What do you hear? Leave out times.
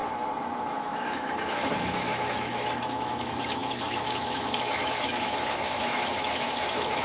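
Whirlpool top-load washer's drain pump running with a steady whine, water gushing out of the drain hose into the standpipe.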